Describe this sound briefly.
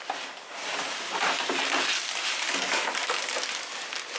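Plastic packaging bags rustling and crinkling, with knocks and scrapes of packing pieces, as a monitor's accessories are unpacked by hand.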